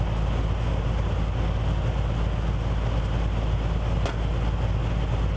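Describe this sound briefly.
Loud, steady machine hum and drone, unchanged throughout, with a few faint clicks from wires being handled.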